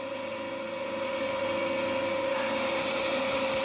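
A single steady drone note, held without a break and slowly growing louder, over a faint hiss: the drone that sets the pitch before the singing begins.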